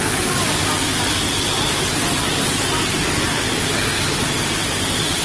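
WBT electric fabric scissors running steadily while the blades cut through thick fabric: a continuous motor hum with a high hiss above it.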